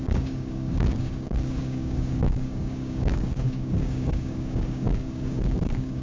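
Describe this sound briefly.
Motorboat engine running at speed with a steady drone, with wind buffeting the microphone and frequent knocks and splashes as the hull runs through the waves.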